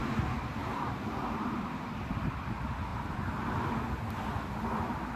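Wind buffeting the phone's microphone as a low, uneven rumble, with a rushing hiss that swells and fades every second or two.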